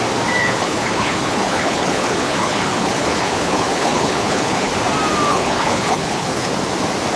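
Steady rushing and churning of water through a river-rapids raft ride, with faint voices of riders over it.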